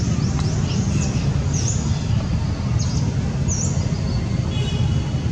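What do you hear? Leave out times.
Small birds chirping repeatedly in short, high, falling notes over a steady low rumble.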